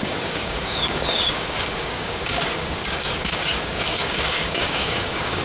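A long-handled hoe chopping into dry grass and ground: an irregular run of about eight sharp knocks over a couple of seconds. Before it, a small bird chirps twice.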